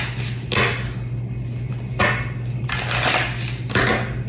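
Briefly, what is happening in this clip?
A deck of cards being handled and shuffled by hand. Scattered slaps and flicks come first.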